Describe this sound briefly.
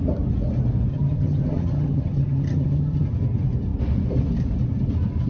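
Nankai Koyasan funicular car running on its steep incline: a steady low rumble.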